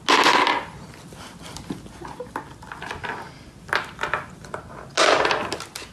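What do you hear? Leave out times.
A miniature dachshund moving about on a wooden floor: three short, sharp, loud sounds.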